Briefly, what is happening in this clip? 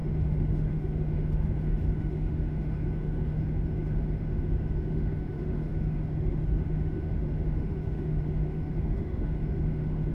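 Steady cabin hum inside a jet airliner as it taxis, its engines running: a constant low drone with a steady hum tone and no change in pitch or level.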